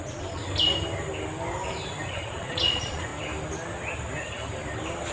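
A bird calling outdoors with a short, sharp whistle that slides down in pitch, loudest twice about two seconds apart with fainter calls between, over a steady high insect hum. A brief noise sounds near the end.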